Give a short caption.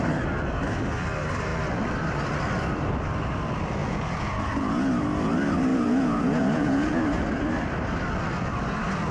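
Yamaha YZ250 two-stroke motocross engine running hard under way, its pitch climbing and falling as the throttle is worked.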